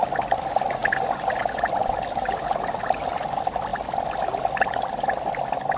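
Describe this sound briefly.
Aquarium water bubbling and trickling steadily from the tank's aeration, with many small scattered pops.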